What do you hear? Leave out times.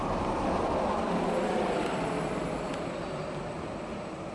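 Road traffic on a city street.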